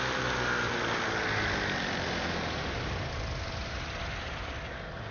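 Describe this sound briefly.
Paramotor engine and propeller in flight.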